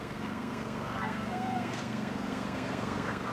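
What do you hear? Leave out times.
A fire truck's engine running steadily, its level slowly rising, with people's voices and a few sharp clicks over it.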